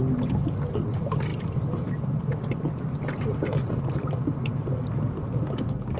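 Water lapping and splashing, with many small irregular splashes and drips over a steady wash.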